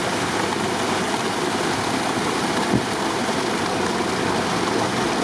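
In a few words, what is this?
fountain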